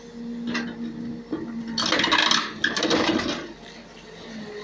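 JCB backhoe loader working, with a steady hum from its engine and hydraulics. From about two seconds in, the steel bucket scrapes through soil and stones with a loud rattle that lasts about a second and a half.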